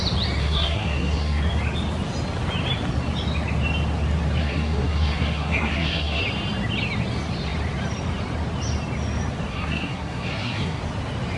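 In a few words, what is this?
birds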